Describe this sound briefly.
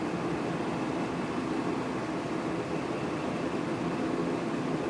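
Supercharged, fuel-injected straight-six of a 1959 Austin-Healey 3000 idling steadily, with no revving.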